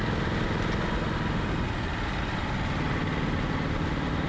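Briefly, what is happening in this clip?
Matchless Model X's big side-valve V-twin engine running steadily.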